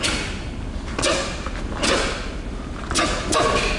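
A taekwon-do student's pattern techniques: a short, sharp snap with each movement, five in all. They come about a second apart, and the last two, about a third of a second apart, are the loudest.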